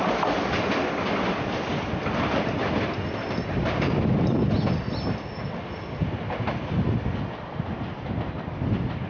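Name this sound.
electric train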